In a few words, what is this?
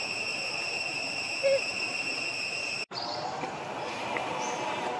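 insects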